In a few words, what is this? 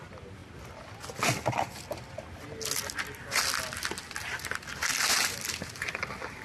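rustling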